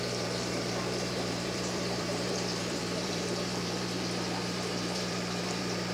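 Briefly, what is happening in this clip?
Aquarium pump running with a steady low hum, over an even hiss of moving water.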